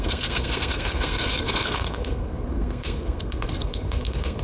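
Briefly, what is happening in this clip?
Strobe-flash firework burning: sharp, irregular pops and crackles.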